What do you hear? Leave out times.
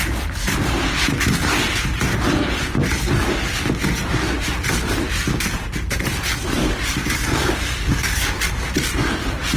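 A hand stirring and kneading damp trout chow pellets in a bowl to work the flavorings in: a steady gritty rustling with many small clicks.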